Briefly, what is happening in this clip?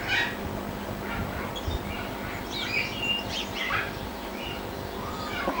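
Birds chirping in short scattered calls.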